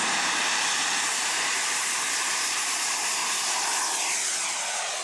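Model jet turbine (Evo-Jet Booster 160 Plus) running at full power on a radio-controlled King Cat jet as it takes off: a loud roar with a steady high whine. About four seconds in, the whine falls in pitch as the jet flies past.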